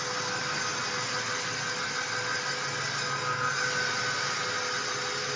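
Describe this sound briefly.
Horizontal band sawmill cutting through a large log: the blade and its drive run with a steady hiss of sawing and several held tones.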